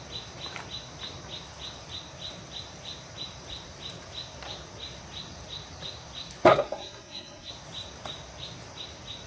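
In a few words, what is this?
water trickle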